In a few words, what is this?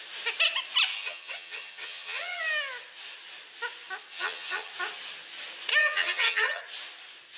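parakeet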